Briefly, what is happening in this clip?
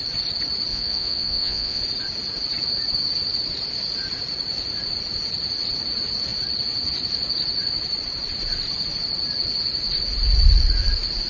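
Crickets trilling in one steady high note through the night, with faint short chirps beneath.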